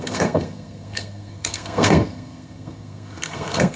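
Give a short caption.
A series of separate clunks and knocks, about seven, from a fishing kayak's foot-pedal and cable steering as it swings the stern-mounted Endura 30 lb-thrust trolling motor from side to side.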